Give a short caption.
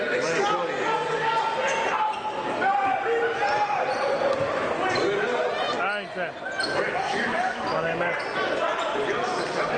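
Basketball game in a gymnasium: a ball bouncing on the hardwood floor, with the voices of players and spectators echoing through the hall.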